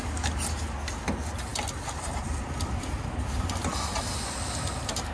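A steady low rumble, with scattered light metallic clicks and scrapes as a hand swaging tool is worked onto a copper refrigerant line.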